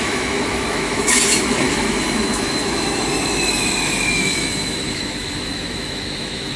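Stadler FLIRT electric multiple unit (Vy Type 74/75) rolling past on the rails and moving away, its wheel and rail noise fading as the last car goes by. A brief sharp click comes a little under one and a half seconds in, and a faint wheel squeal sounds near the middle.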